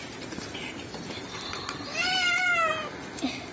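One drawn-out animal call about two seconds in, lasting just under a second and rising slightly before falling away, over faint scattered clicks.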